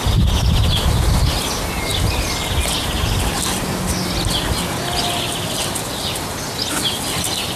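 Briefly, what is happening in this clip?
Two dogs playing.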